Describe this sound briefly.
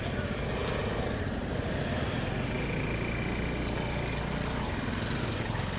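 Motorcycle engine running steadily under way, a constant low drone with wind rush over it.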